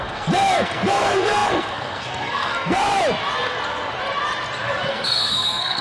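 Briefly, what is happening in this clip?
A basketball bouncing on a hardwood court over a steady din of voices echoing in a large hall.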